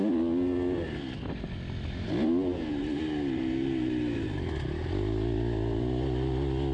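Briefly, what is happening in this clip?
Husqvarna FC250 motocross bike's 250 cc single-cylinder four-stroke engine under hard riding, its pitch rising and falling again and again as the throttle is opened, shifted and rolled off.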